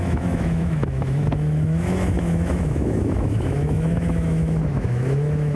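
Mercury outboard jet motor running with the boat under way at about 20 mph, its pitch dipping and rising again several times.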